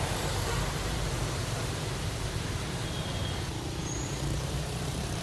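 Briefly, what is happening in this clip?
Busy road traffic.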